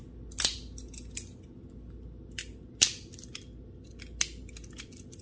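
Plastic LEGO Technic pins clicking as they are pressed into the holes of Technic beams: several sharp clicks, the loudest about halfway, amid soft rustling of handled plastic parts.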